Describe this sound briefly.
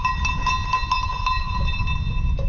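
Cowbells on grazing livestock clanking continuously, many small strikes, over a steady low rumble.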